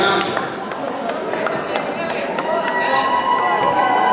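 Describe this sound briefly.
Echoing sports-hall ambience at a karate competition: scattered voices and chatter, with short sharp knocks and slaps from the bouts on the mats.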